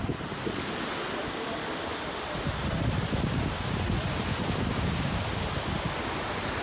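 Surf breaking on a sandy beach: a loud, steady rush of waves, with uneven low rumbling from wind on the microphone.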